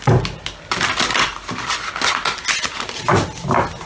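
Hands shuffling a deck of large tarot cards: a string of irregular short slaps and rustles as the cards are worked together.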